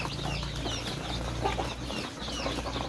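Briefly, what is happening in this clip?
A large flock of day-old KUB-2 Janaka chicks peeping continuously, a busy chorus of short high cheeps, many falling in pitch, over a low steady hum.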